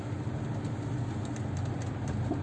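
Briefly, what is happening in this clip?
Engine and running gear of a Zyryanin tracked all-terrain vehicle, heard from inside the cab, running steadily as it drives.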